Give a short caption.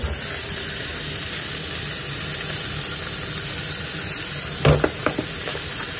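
Beef burger patties sizzling steadily on a hot flat-top griddle.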